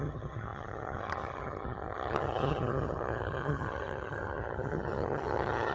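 Paramotor engine running steadily as it flies overhead, with wind rumbling on the microphone.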